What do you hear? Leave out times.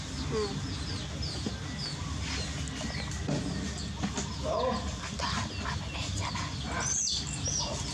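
Chickens in the background.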